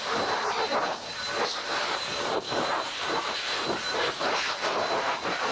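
Blaster Sidekick handheld air dryer running: a steady rush of air with a constant high motor whine, blowing water off a motorcycle's bodywork.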